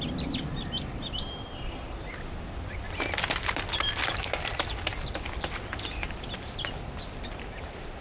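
Many small birds chirping and twittering in short calls and quick sliding whistles, over a steady low outdoor rumble.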